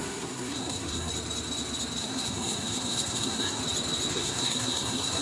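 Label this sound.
truck engine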